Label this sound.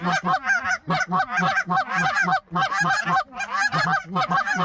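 goose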